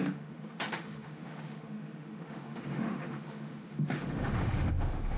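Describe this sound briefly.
Handling noise at a desk: a few light clicks and taps.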